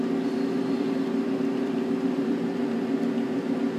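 Nakamura-Tome TMC15 CNC lathe running with its main spindle turning at a steady low speed during a spindle test: an even mechanical hum with two steady tones.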